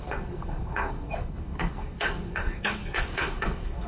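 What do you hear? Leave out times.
Chalk writing on a blackboard: an irregular run of quick, sharp chalk taps and short strokes as a formula is written out.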